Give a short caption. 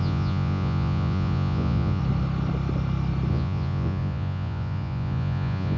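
A vehicle's engine running steadily while driving along a road, heard from on board as a deep, even drone.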